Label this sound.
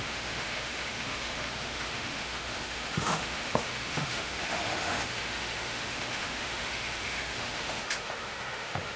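cleaver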